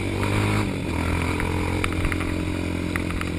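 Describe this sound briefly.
Yamaha Raptor quad's single-cylinder engine running hard while riding, its pitch rising and falling again and again with throttle and gear changes. Occasional sharp knocks and rattles come from the quad working over the rutted dirt track.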